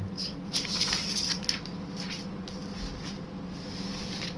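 Handling noise from a laptop and the recording device being touched at close range: irregular rustling, rubbing and light clicks, busiest in the first two seconds, over a steady low hum.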